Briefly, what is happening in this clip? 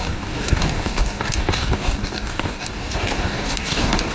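Mountain bike clattering over rough singletrack: many irregular knocks and rattles over a steady low rumble of tyres on dirt.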